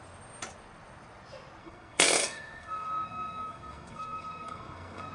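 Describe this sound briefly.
Pneumatic air hammer with a punch chisel bit hammering on a broken crankshaft sprocket to drive it off the crankshaft.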